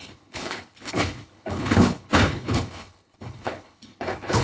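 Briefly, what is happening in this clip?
A cardboard box being unpacked by hand.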